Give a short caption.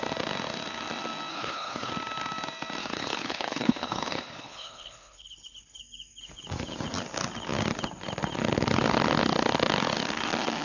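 Small DC motor of a toy crane's string winch whining steadily as it hoists a pole.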